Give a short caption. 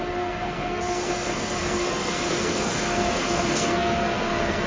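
A train running on the track, growing gradually louder, with a steady hum and three stretches of hiss.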